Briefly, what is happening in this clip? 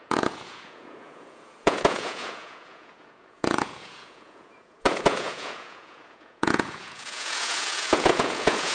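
Evolution Fireworks Acatenango 140-shot compound firework cake firing.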